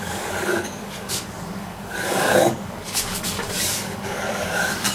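Chef's knife cutting through slices of cheese and ham on a wooden cutting board: several short scrapes of the blade against the wood, the loudest about two seconds in.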